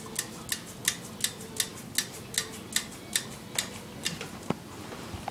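A dog with its head down at a tile floor makes a rhythmic clicking, about three sharp clicks a second, that breaks up into a few scattered clicks near the end.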